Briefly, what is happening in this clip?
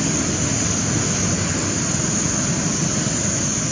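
Steady outdoor ambience: a continuous high-pitched insect drone that wavers slightly, over a low, even rumble.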